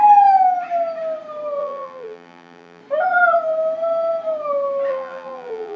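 Malamute howling: two long howls, each sliding down in pitch. The first starts high and falls steeply; the second begins about three seconds in.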